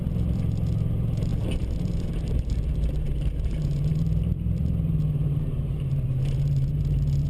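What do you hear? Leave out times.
Ford Raptor pickup's engine running as it drives along a dirt road, heard from inside the cab; its pitch rises and falls gently with the throttle.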